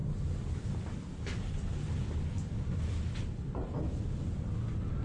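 Strong wind buffeting a small mountain refuge hut: a steady low rumble. A few light knocks and clicks come from someone handling things inside.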